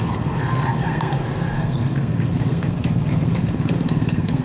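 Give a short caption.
A rooster crowing.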